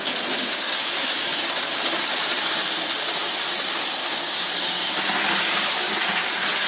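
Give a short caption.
Early postwar Lionel GG1 O-gauge model electric locomotive and its cars running on three-rail tinplate track.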